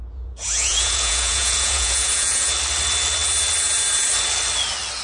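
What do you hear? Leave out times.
Angle grinder spinning up with a rising high whine and grinding against the steel teeth of a hedge trimmer blade with a loud, steady rasping hiss: the blade is being sharpened.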